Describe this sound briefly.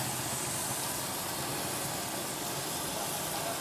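Dough sticks deep-frying in a wok of hot oil, a steady sizzle, with a small engine running underneath.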